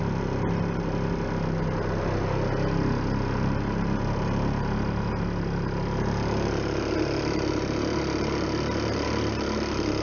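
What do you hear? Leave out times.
1937 Sears Waterwitch 2.5 hp two-stroke outboard motor running steadily under way, pushing a small boat.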